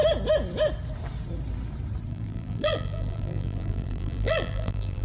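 A dog barking: four quick barks right at the start, then a single bark about three seconds in and another about four and a half seconds in, over a steady low rumble.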